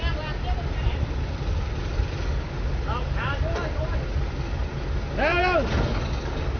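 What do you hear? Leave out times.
Heavy truck engine idling steadily with a low rumble. Men's voices call out briefly several times over it.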